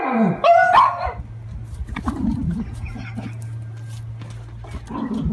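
A Yorkshire terrier howls, "singing" on command, in a few short howls that each fall in pitch. The howls stop about one and a half seconds in, leaving only a faint low hum.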